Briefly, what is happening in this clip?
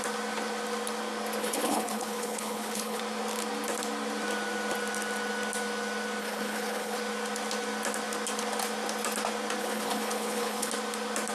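Scattered light clicks and taps of hand tools working on metal parts, coming in clusters, over a steady hum.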